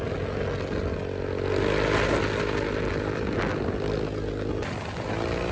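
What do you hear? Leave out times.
Honda PCX 150 scooter's single-cylinder engine running while riding, with wind rushing over the microphone.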